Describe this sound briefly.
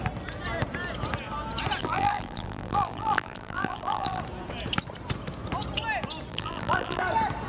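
Basketball bouncing on an outdoor hard court amid live game sound, with players and onlookers calling and shouting throughout.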